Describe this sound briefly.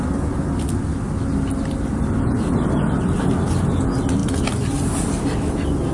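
Saint Bernard puppy chewing a bone on loose gravel: scattered clicks of bone and stones.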